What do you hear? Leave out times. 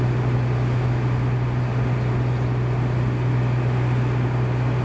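Steady low drone of an engine or motor running at constant speed, unchanging throughout.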